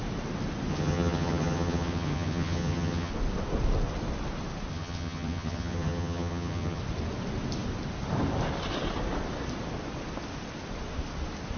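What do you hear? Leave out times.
Steady rain falling, with thunder.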